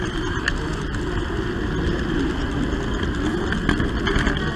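Model train rolling along the layout's track, heard from a camera riding on it: a steady rolling rumble with a few sharp clicks, the loudest about three and a half seconds in.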